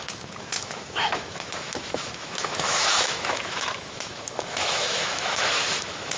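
Wood campfire crackling with sharp, irregular pops. Two longer bursts of nylon tent fabric rustling, about two and four and a half seconds in, as a person climbs into a suspended tree tent.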